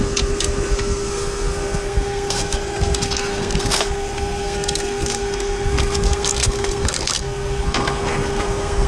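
Small metal sockets clicking and clinking as they are handled in and pulled from a plastic socket-set case. Under the clicks runs a steady hum at one pitch and a low rumble.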